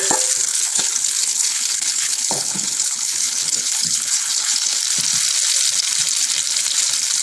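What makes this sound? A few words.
frying food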